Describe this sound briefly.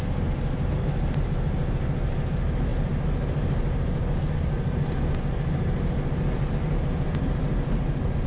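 Mack Granite snowplow truck running down the road, heard from inside its cab: a steady low diesel drone and road noise.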